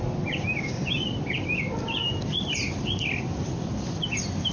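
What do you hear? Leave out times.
Small songbirds chirping, with many short high calls and quick trilled runs of notes, over a steady low background rumble.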